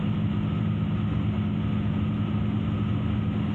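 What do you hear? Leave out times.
Intercity bus's diesel engine running steadily, heard from the driver's cab.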